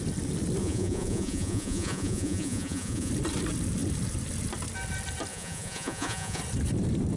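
Marinated chicken pieces sizzling in hot oil in a cooking pot, with scattered small crackles and pops.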